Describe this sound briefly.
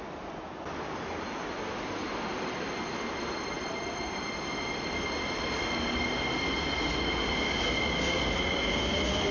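Red Keikyu electric commuter train pulling away: its traction motors whine, rising in pitch as it gathers speed, with wheel clicks over the rail joints. A steady high whine sits over the first part.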